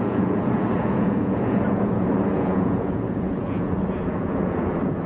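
Jet engine noise from a formation of six F-16 Fighting Falcons flying overhead: a steady rumble that eases off slightly near the end.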